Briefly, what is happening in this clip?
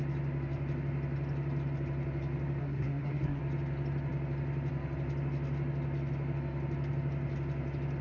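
John Deere tractor engine running steadily under load, heard from inside the cab as a constant low drone.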